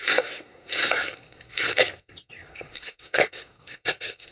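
Kitchen knife slicing green onions on a plastic cutting board: a handful of separate, unevenly spaced chops, the loudest about two seconds in and again a little after three seconds.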